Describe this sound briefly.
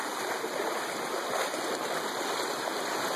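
Atlantic Ocean waves washing onto a sandy beach, swelling and ebbing.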